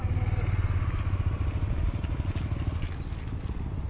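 A motor vehicle engine running steadily at low revs: a low, evenly pulsing rumble.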